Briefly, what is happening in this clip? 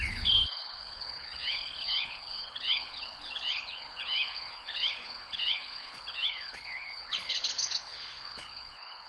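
Many birds chirping and calling over a steady high-pitched insect drone.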